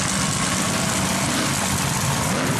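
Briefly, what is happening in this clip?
Monster truck engines running loudly and steadily, with a truck revving up.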